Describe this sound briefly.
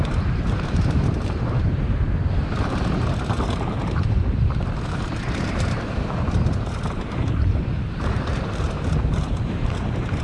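Nicolai Nucleon 16 mountain bike descending a rough downhill track at speed: wind buffeting the microphone, tyres on dirt and rock, and a steady rattle. Sharp clicks and knocks run throughout, among them the popping that the rider puts down to a faulty damper in the RockShox Zeb fork.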